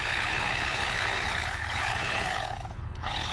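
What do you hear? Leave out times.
Mr. Twister Piranha electric fillet knife running steadily as its blades cut along a crappie, a constant motor hum with a thin high whine.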